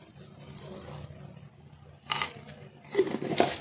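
Crinkling and rustling of a small packet as a crispy fried topping is scattered over a plate of fried rice vermicelli, with a short rustle about two seconds in and a run of sharp crackles and clicks near the end.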